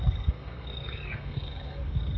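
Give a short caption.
An insect chirping outdoors in a steady train of short, high pulses.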